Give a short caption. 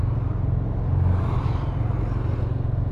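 Road traffic heard while riding along a street: a steady low engine and wind rumble, with other vehicles swelling up as they pass a few times.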